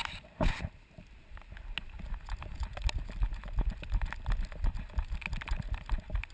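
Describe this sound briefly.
A dog's paws striking wet pavement in a running clip-clop rhythm, heard from a harness camera on the dog's back, with many sharp ticks over a low rumble.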